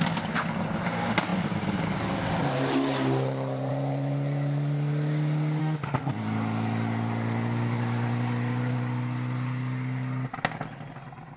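Rally car at full throttle on a gravel forest stage: it approaches with a few sharp cracks, passes with a drop in engine pitch about two and a half seconds in, shifts gear about six seconds in, and pulls away until the engine note cuts off sharply about ten seconds in.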